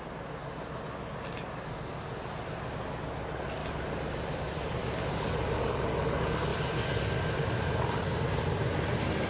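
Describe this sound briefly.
A pair of Colas Class 37 diesel locomotives, English Electric V12 engines, working a test train that approaches and passes at speed.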